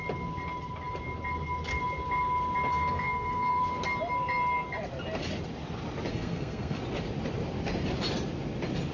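Railway wagons being shunted, rumbling and rolling slowly with scattered clanks and clicks of wheels and couplings. A steady high-pitched tone runs through the first half and stops a little past halfway.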